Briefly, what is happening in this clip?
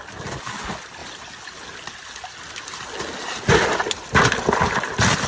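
Meltwater trickling down a small channel in glacier ice.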